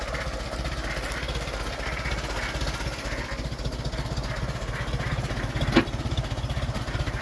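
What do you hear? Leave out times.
1951 Farmall BM tractor's four-cylinder engine idling steadily.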